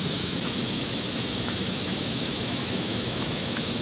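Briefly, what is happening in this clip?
Steady factory machinery noise: a low rumbling hum with a hiss.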